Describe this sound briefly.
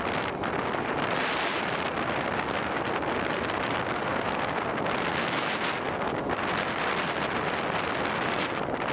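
Steady rush of wind over the onboard GoPro's microphone on an X8 FPV plane in flight, loud and unbroken.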